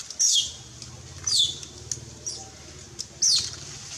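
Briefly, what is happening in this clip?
Baby long-tailed macaque crying.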